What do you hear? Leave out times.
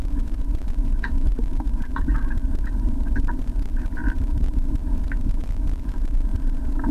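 Steady low underwater rumble with a faint hum, broken by scattered light clicks and taps from the plastic paddles on an AquaPed pool bike's underwater flywheel being adjusted by hand.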